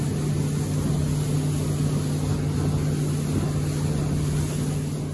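A small boat's motor running steadily under way: a constant low drone with an even hiss over it. It cuts off suddenly near the end.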